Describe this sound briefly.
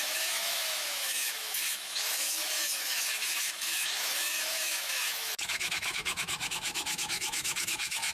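Sandpaper rubbed by hand in quick strokes over a wooden knife handle.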